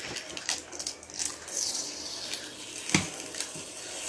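Sticky tape being picked at and peeled off the plastic football-shaped dome of a new popcorn maker, with faint crinkling and scattered small clicks. There are two sharper clicks, about three seconds in and near the end.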